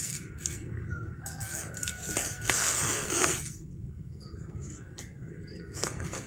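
Dry outer sheath of a felled banana trunk being pulled and torn off by hand: faint rustling and tearing, with the longest tear about two and a half seconds in lasting about a second and shorter ones near the start and near the end.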